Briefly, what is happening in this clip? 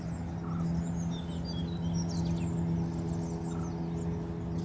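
Many birds calling, with short high chirps and repeated calls throughout. A steady low hum runs underneath.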